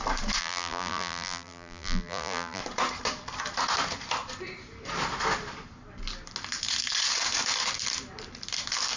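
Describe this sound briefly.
2023-24 Upper Deck Artifacts hockey card pack wrappers being torn open and crinkled, with cards handled in between: irregular rustles and crackles.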